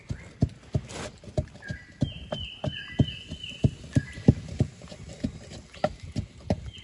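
Wood campfire crackling, with irregular sharp pops and clicks. A bird calls in short runs of repeated high notes in the middle and again near the end.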